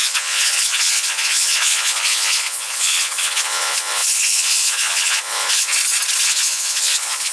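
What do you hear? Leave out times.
Compressed-air blow gun hissing in long, uneven blasts as dust is blown off a band saw.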